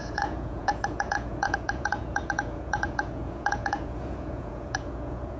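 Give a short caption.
Irregular sharp clicks and taps of a metal screwdriver poking through soil and knocking against a plastic enclosure and a plastic water dish.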